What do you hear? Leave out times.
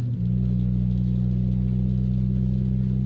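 Dodge Charger R/T's 5.7-litre Hemi V8 droning inside the cabin while driving.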